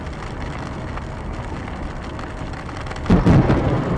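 Steady heavy rain noise heard from inside a car, then a sudden loud thunderclap about three seconds in, crackling and rumbling.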